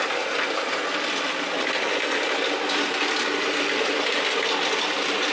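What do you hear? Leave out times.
Model J39 class locomotive running with a short goods train on model railway track: a steady whir of the motor and gears with fine clicking of wheels over the rail joints.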